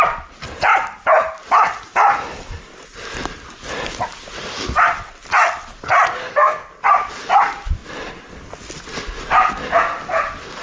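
Wachtelhund barking in quick runs, about two barks a second: five loud barks, a pause, six more, then fainter barks near the end.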